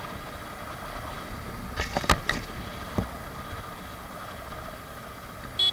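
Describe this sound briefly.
Suzuki Gixxer motorcycle riding along at steady speed, engine running under wind and road noise.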